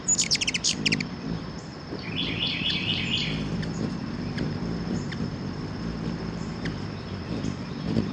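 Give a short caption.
Small birds chirping.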